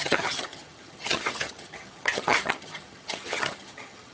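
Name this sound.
book pages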